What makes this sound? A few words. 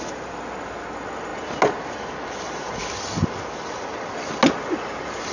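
throwing knife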